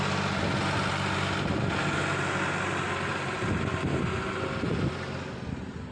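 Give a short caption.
Tractor diesel engine running steadily, straining as it hauls a loaded soil trolley.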